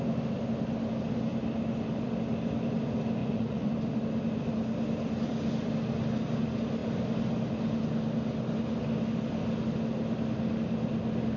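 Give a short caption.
A steady diesel engine drone with an unchanging low hum, typical of a fire engine running its pump to supply hose lines, under a rushing hiss.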